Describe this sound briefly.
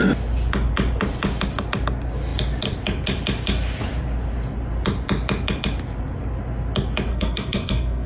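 Steel beading tool clicking on the gold prongs of a diamond pavé setting as the prongs are rounded over the stones.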